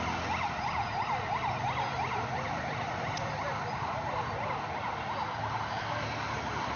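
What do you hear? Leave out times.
Ambulance siren sounding continuously in a fast, warbling yelp over street traffic.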